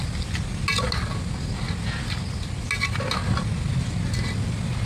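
A long steel slotted spoon stirring masala in a large stainless steel pot over a wood fire, with the food sizzling. The spoon gives a few sharp clinks against the pot about a second in and again around three seconds.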